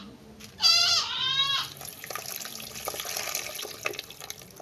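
A goat bleats once, about a second in. Then liquid is poured from a tin through a plastic sieve into a clay pot of palm-oil sauce, splashing steadily for a couple of seconds before it tails off.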